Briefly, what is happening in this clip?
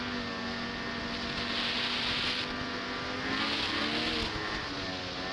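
Snowmobile engine running under way.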